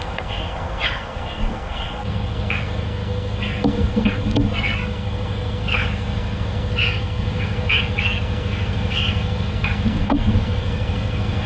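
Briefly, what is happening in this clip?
Birds calling over and over in short, sharp notes, each dropping in pitch.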